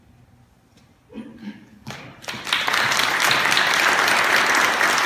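After a brief hush, a few scattered claps start about one and a half seconds in, and the small congregation breaks into steady applause that carries on.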